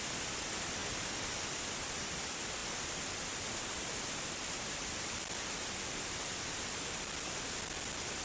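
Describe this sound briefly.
Tenya CUT 50 plasma cutter cutting aluminium sheet: a steady hiss from the arc and its air jet.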